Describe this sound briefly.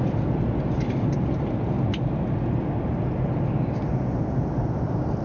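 Steady cabin noise of a Boeing 737 in flight, the rush of air and engines heard from a seat in the cabin, with a few faint clicks as a phone is handled in the seatback phone holder.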